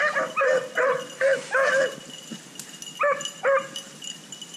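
Beagle hounds barking as they run a rabbit's scent line, giving tongue after picking up the trail: a quick run of about six short barks in the first two seconds, then a gap and three more spaced-out barks.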